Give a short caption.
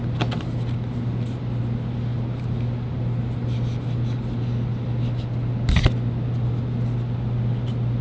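Hands handling the card and paper inserts of an iPhone box: scattered light taps, clicks and rustles of card and paper.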